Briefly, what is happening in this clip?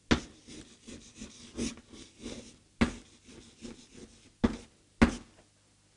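Chalk writing on a chalkboard: sharp taps as the chalk meets the board, with short scratchy strokes between them.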